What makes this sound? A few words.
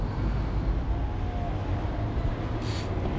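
wind noise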